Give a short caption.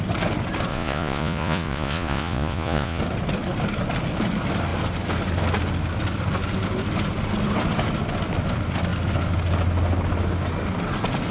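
Shopping cart rolling over a tiled supermarket floor: a steady low rumble with a continual light rattle of clicks.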